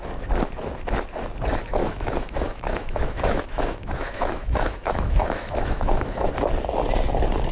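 Boots running over snow-covered lake ice: quick, even footfalls, about three a second.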